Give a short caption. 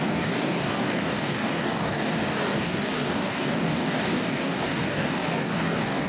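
Freight train of empty flat wagons rolling past behind a Class 151 electric locomotive: steady wheel-on-rail noise.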